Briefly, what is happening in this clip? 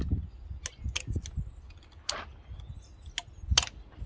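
Scattered sharp plastic clicks and taps as wiring-harness connectors on the engine are unclipped with a small screwdriver.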